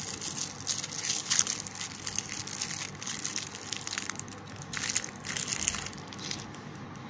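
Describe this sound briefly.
Fingers crunching and pressing crushed slate-pencil powder on a plastic sheet.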